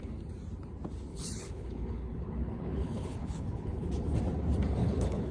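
A cardboard box being moved and handled at a Stago Salut stapler, scraping and rustling, with one short sharp snap about one and a half seconds in and a few fainter ticks after.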